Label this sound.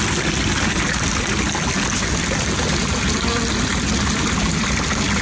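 fountain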